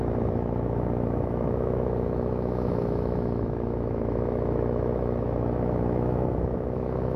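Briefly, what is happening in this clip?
Off-road vehicle engine revving and straining.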